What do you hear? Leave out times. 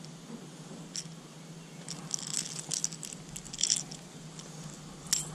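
Small fishing gear being handled.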